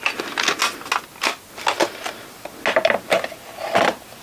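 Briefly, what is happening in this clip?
Metal watercolor palette tin being handled and closed: a dozen or so sharp clicks and clacks as the hinged mixing flap and lid knock against the tin.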